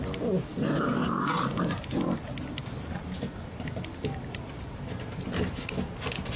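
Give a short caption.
Labrador puppies barking at play.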